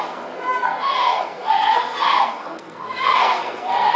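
A cheerleading squad shouting a cheer in unison, in rhythmic phrases about once a second.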